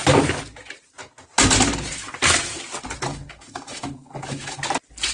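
Items being stuffed into a top-loading washing machine's steel drum: a series of separate thuds and knocks as things are dropped in and pushed down.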